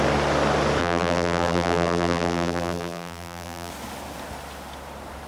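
Search helicopter hovering overhead: a loud, steady rotor and engine drone with a low hum. It cuts off about three seconds in, leaving quieter wind and sea noise.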